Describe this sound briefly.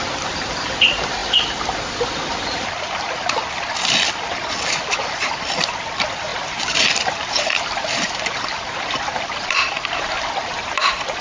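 Stream water trickling steadily.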